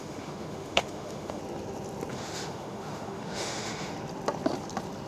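Mostly quiet: water dripping and trickling from a landing net lifted out of the river, with a single sharp click about half a second in, a couple of soft swishes, and a few faint ticks near the end.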